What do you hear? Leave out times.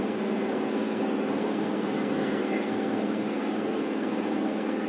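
A steady low rumbling background noise, even throughout.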